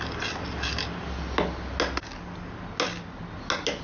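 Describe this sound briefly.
A metal spoon stirs a warm mixture of gelatin, glucose syrup and melting shortening in a white ceramic bowl, clinking against the bowl about a dozen times at irregular moments, with soft scraping in between.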